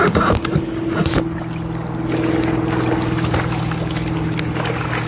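Steady low engine drone that sets in about one and a half seconds in and holds, with a few clicks and knocks before it.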